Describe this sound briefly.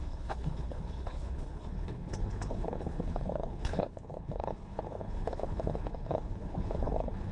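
4x4 driving slowly over a rutted, muddy track.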